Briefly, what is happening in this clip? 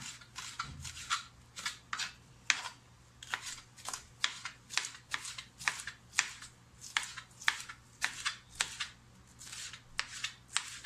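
Kitchen knife slicing bell pepper into thin julienne strips on a plastic cutting board.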